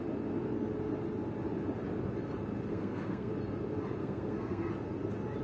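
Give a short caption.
Passenger train running, heard from inside the carriage: a steady rumble with a constant hum and a few faint clicks.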